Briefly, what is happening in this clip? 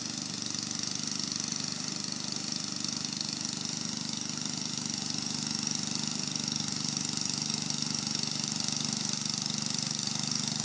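Walk-behind two-stage snowblower's engine running steadily as it clears snow and throws it out of the chute, with a steady hiss over the engine note.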